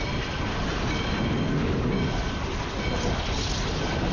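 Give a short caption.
Little River Railroad No. 110's steam whistle, several notes sounding together, blowing the long-long-short-long grade-crossing signal.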